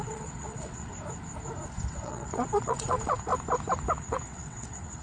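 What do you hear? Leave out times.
Hens clucking close by.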